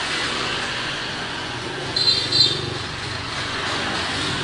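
Road traffic: motor vehicles running past in a steady rumble, with two short high beeps a little over two seconds in.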